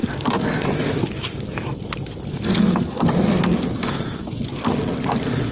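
Scattered light knocks and clicks from a gill net being handled and hauled in a small boat, a handful of sharp taps at irregular intervals over a low background noise.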